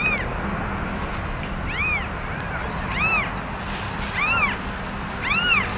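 Newborn kitten mewing: five short, high cries about a second apart, each rising and falling in pitch.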